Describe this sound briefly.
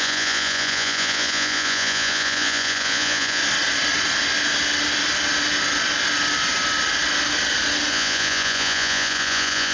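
Steady whirring rush of a dynamometer's large electric cooling fan running together with the car on the rollers, holding one even pitch with a constant hum and no revving.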